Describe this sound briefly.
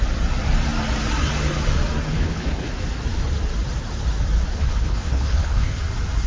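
Outdoor street ambience: a steady hum of road traffic, with wind rumbling on the microphone.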